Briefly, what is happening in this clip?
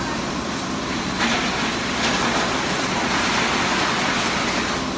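Steady low rumble of a running vehicle.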